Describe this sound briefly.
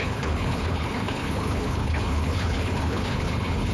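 1996 Honda Civic's four-cylinder engine idling steadily with the air conditioning switched on, during a refrigerant (Freon) recharge.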